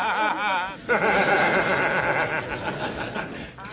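A man laughing heartily in a string of short chuckling laughs, edited together from separate clips. The sound breaks off abruptly about a second in and again near the end.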